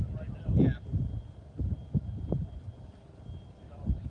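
Gusty wind rumbling on the microphone in an open field, with a few short indistinct sounds, the loudest about a second in.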